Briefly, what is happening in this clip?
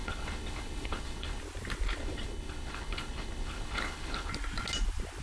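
Scattered small metallic clicks and taps as loosened bolts are turned out and lifted from a Honda VFR800Fi cylinder head by hand, over a steady low hum.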